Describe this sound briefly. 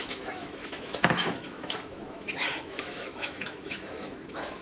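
Eating at a table: chopsticks clicking now and then against a ceramic bowl and a glass, mixed with the mouth sounds of chewing and sipping noodles and sauce. The clicks are scattered.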